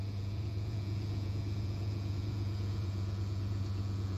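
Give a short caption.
Tractor engine idling steadily close by.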